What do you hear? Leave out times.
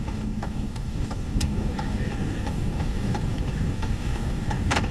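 Storm wind buffeting a parked truck, heard from inside the cab as a steady low rumble.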